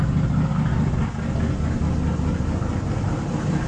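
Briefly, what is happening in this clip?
1956 Chevrolet Bel Air's original 265 V8 idling steadily through its dual exhausts, running smoothly on its own shortly after a cold start.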